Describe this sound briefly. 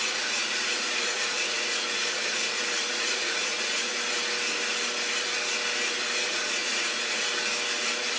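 Iroster600 roaster running mid-roast: a steady whirring hiss with a constant hum under it.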